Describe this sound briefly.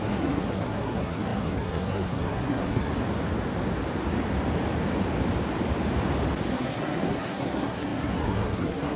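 Ocean surf: waves breaking and washing ashore in a continuous rush, with a few louder surges as bigger waves break.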